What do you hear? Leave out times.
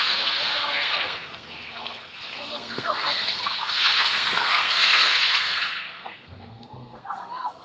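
Small waves washing onto a sand beach.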